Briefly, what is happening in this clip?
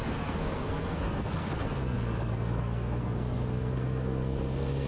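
2023 Volkswagen Golf GTI's turbocharged 2.0-litre four-cylinder pulling under acceleration.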